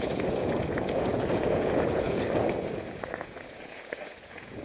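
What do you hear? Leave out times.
Mountain bike rolling down a dirt forest singletrack: a rushing noise of tyres on the trail that swells and fades.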